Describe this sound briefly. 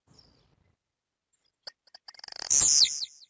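Blue-black grassquit (tiziu) singing: two high-pitched songs, each a run of quick ticks that ends in a loud, sharp downslurred note.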